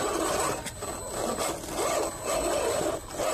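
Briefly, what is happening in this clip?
Radio-controlled scale crawler truck working over rock, with its tyres and body scraping and rasping on the stone.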